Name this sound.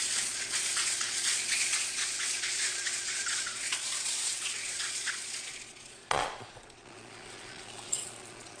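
cocktail shaker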